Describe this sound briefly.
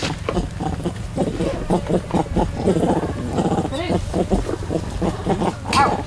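Vervet monkeys calling in a troop.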